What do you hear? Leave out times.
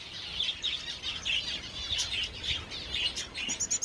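Many small aviary finches and canaries chirping and calling together, a dense overlapping chatter of short, repeated high calls.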